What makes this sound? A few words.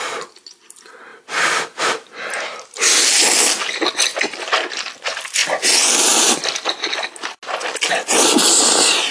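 slurping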